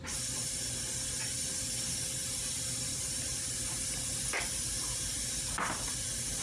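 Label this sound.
running water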